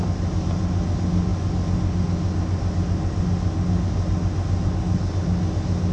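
Steady low hum of a ship's running machinery and ventilation in the engine control room, with a short knock near the end.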